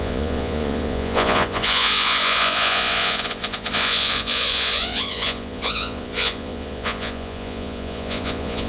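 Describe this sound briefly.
Kubota KX008 micro excavator's small diesel engine running steadily.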